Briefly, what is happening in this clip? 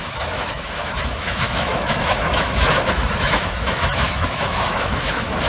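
Kīlauea fissure lava fountain erupting.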